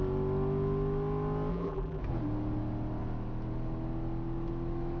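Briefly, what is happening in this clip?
Chevrolet Corvette C7 Stingray's 6.2-litre naturally aspirated V8 at hard acceleration, heard from inside the cabin. The engine note climbs and drops back again and again as it goes up through the gears.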